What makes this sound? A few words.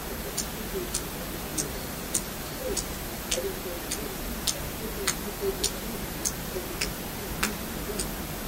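ticking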